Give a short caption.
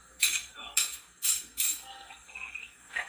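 A metal ladle clinking against a plate and a steel pan as raisins are scraped into the pan.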